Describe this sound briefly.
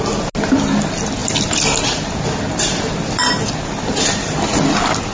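A metal spoon stirring thick cauliflower, mutton and potato curry in a metal pressure cooker pot: short scraping strokes through the food.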